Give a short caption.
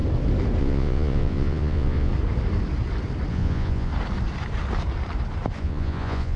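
Wind buffeting the microphone of a moving skier's camera, a steady low rumble, with the hiss and scrape of skis sliding over packed snow.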